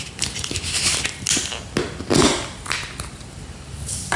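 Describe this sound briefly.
Hard plastic tumbler cups being handled over a glass dish: scattered sharp plastic clicks and clacks.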